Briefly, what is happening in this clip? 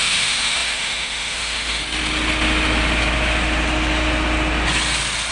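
Chainsaw running at high speed, cutting through the limb of a fallen tree.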